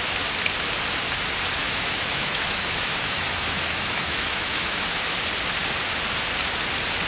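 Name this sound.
rain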